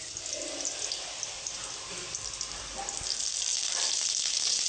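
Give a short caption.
Onions and green chillies sizzling in hot oil in a kadai.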